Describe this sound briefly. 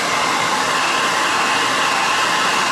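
Handheld hair dryer blowing steadily, a rushing air noise with a faint whine, drying wet antiquing glaze on a painted ceramic.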